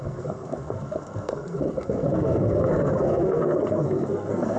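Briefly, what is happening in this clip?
Scuba diver's breathing heard underwater.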